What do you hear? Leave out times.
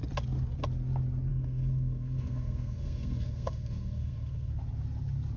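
Cabin sound of a Subaru driving slowly over a rough dirt road with ruts and slush: a steady low engine and tyre rumble, with scattered light knocks and clicks as the car goes over bumps.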